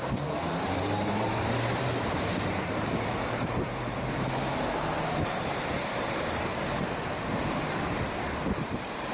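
City road traffic heard from a moving bicycle: a motor vehicle's engine runs close by, rising in pitch over the first couple of seconds, over steady road and wind noise. Occasional sharp knocks cut through, a few of them bunched near the end.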